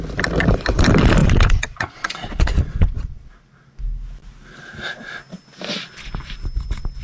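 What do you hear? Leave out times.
Handling noise from the camera being carried and set down on a concrete floor.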